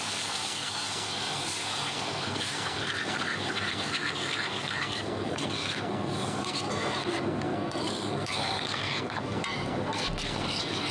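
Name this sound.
sizzling pan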